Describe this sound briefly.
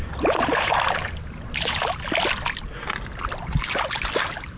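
Water splashing in a creek in a few short, rough bursts, with scattered knocks and a steady high-pitched whine underneath.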